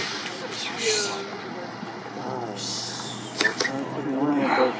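A model rocket motor's launch rush cutting off right at the start, then onlookers' voices talking with a few faint clicks.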